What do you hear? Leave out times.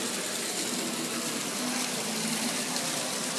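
Indoor artificial rock waterfall pouring into a shallow pool: a steady, even rush and splash of falling water.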